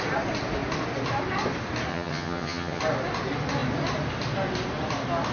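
Drum kit hi-hat ticking steadily, about four strokes a second, in a quiet stretch of a live band's set, under indistinct voices.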